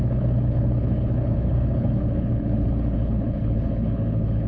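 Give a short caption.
Piper PA-28's piston engine and propeller running steadily, heard from inside the cockpit, as the plane lands and rolls out on the runway.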